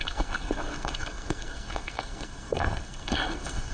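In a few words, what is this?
chewing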